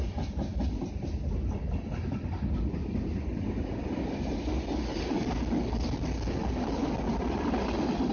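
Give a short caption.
Freight cars of a CSX mixed freight train rolling past close by: a steady, loud rumble of steel wheels on rail with repeated clacks over the rail joints.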